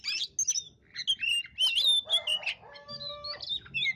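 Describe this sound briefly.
Oriental magpie-robin singing loudly and almost without a break: a fast, varied run of whistles, trills and harsh notes.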